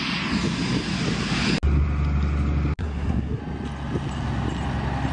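Harvest machinery running in a corn field: a rushing, windy noise with a combine working for about two seconds, then, after an abrupt cut, the steady low diesel drone of a Challenger tractor pulling a J&M grain cart, broken by a second sudden cut a second later.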